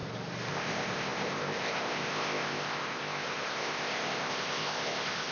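Small waves washing onto the beach: a steady rushing hiss that swells about half a second in and then holds.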